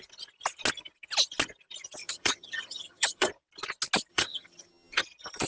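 Loaded barbell clinking and rattling through deadlift reps: the plates shift on the bar sleeves and the bar knocks, giving sharp metallic clinks about two a second at an uneven spacing.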